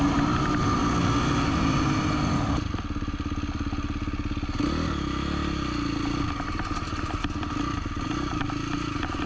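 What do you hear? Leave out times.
Husqvarna dirt bike engine running while ridden along a gravel road, its pitch rising several times as the throttle is opened and shifted through.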